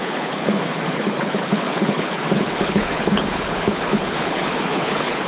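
Shallow river running over stones and pebbles: a steady rush of water with small irregular splashes and gurgles.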